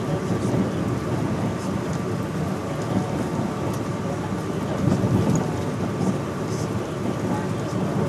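Passenger train rolling along the track, heard from inside the carriage: a steady low rumble with faint high clicks.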